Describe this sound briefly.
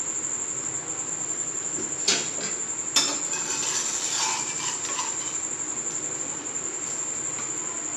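A spatula knocking and scraping against a flat pan a handful of times.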